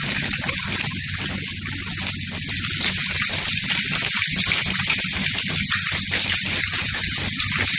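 A steady fine crackling patter of ice and meltwater from ice-coated trees after an ice storm, with a low steady rumble underneath.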